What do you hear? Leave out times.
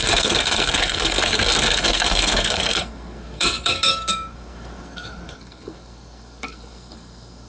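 Wire balloon whisk beating egg whites with sugar and salt in a glass bowl.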